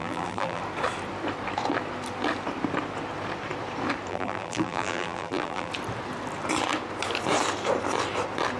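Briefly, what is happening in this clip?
Close-miked crunching and chewing of crisp fried snack sticks.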